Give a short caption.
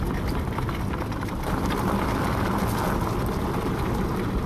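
Four-wheel dog cart rolling along a gravel road behind a husky team, a steady rolling noise of the wheels and frame.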